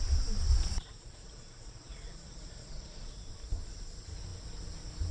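A steady, high-pitched insect chorus. A loud low rumble runs under it for the first second and cuts off abruptly.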